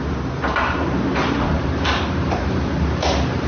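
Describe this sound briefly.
A handful of sharp clicks and knocks from someone moving about.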